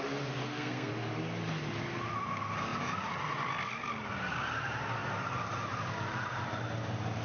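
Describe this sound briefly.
Several Bangerstox stock cars racing on an oval, engines revving up and down as they pass, with tyres squealing as the cars slide through the bend.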